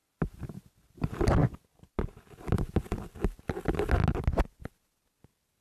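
Irregular rustling, knocks and handling noise as things are moved about close to the microphone, stopping abruptly about five seconds in.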